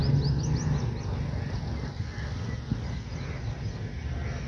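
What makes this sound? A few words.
bird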